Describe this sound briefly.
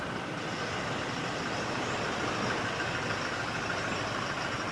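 A Toyota Fortuner SUV rolling slowly along a street and pulling up: steady engine and tyre noise.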